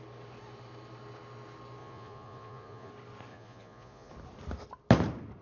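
A bowling alley's steady low hum, then a few light knocks and one heavy thunk about four and a half seconds in: an Ebonite GB4 Hybrid bowling ball landing on the wooden-style lane surface at release. The thunk dies away over about half a second.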